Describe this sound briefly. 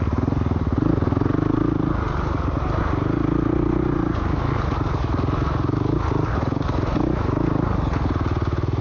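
Off-road dirt bike engine running hard under a rider, its revs rising and falling continuously through gear changes and throttle.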